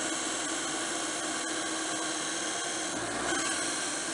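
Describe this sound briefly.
Benchtop band saw running steadily, its blade cutting through a piece of softwood fed by hand.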